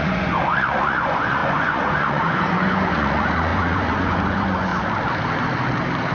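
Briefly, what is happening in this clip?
Emergency-vehicle siren over the diesel engines of heavy rescue trucks driving out.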